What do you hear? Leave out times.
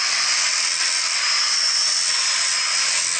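Electric angle grinder with a sanding disc running steadily, with a high whine, as it sands the wooden side planks of a canoe hull.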